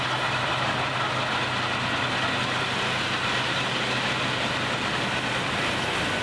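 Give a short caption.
Claas Lexion 760TT combine harvester running under load while cutting wheat: a steady engine hum with the noise of the header and threshing machinery.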